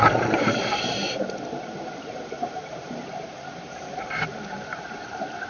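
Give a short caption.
Scuba diver's regulator underwater.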